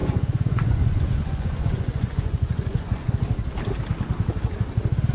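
Motor scooter running along a rough dirt track: a low, uneven rumble with a few light rattles and knocks.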